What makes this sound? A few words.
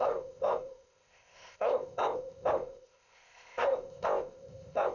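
dog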